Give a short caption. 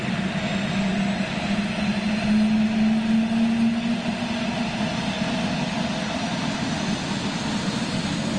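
Eurocopter AS 365 Dauphin helicopter's twin turboshaft engines starting up: a whine rising in pitch as the turbines spool up and the main rotor begins to turn.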